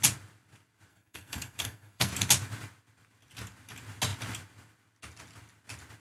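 Typing on a computer keyboard: quiet keystrokes in short bursts with pauses between.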